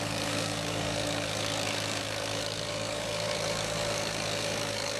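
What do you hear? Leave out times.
Farmtrac 6050 4x4 tractor's diesel engine running at a steady pitch while pulling a loaded trolley.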